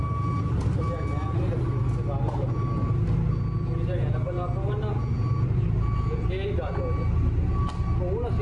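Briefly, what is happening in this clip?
Backhoe loader's diesel engine running steadily with its reversing alarm beeping at an even pace.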